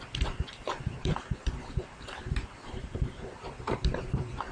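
Stylus tapping and scratching on a drawing tablet as short sketch strokes are made: quick, irregular clicks, several a second.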